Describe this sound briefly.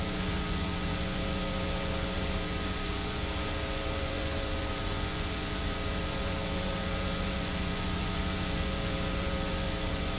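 Steady electrical hum and hiss, with no other sound: the noise floor of a silent home movie's transfer.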